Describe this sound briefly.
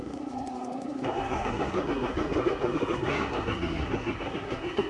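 Garden-scale model train running on its outdoor track: a steady, multi-toned hum.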